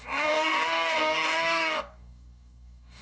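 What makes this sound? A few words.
cow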